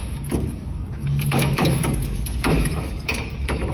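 Camper tent poles being unclipped and slid out of their fittings: a handful of sharp, irregular knocks and clicks.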